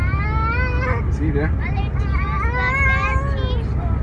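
A high-pitched voice singing in long, drawn-out gliding notes over the steady low rumble of road noise inside a moving car.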